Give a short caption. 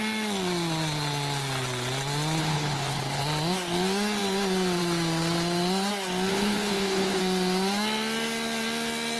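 Chainsaw fitted with a debarking head stripping bark from a poplar log.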